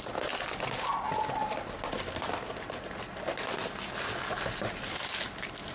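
Clear plastic shrink wrap being torn and peeled off a cardboard trading-card box, crinkling and crackling irregularly, then dying away near the end.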